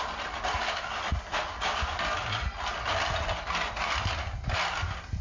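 Plastic toy vegetable pieces clattering against each other and the glass bowl as a hand rummages through them, an irregular rattling that keeps on with a brief pause near the start.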